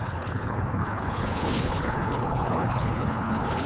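Crushed ice and a plastic bag crunching and rustling as a hand packs fish into ice in a cooler, over a steady rushing background noise.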